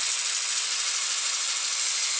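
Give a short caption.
A battery-powered oscillating electric toothbrush.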